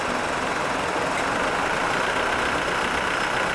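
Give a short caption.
City street traffic at a stop: vehicle engines idling and running in a steady din.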